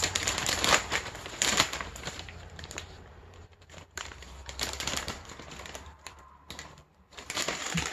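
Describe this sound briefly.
A metallized plastic potato-chip bag crinkling and rustling as it is handled and pulled open, in several long bursts with short pauses between them.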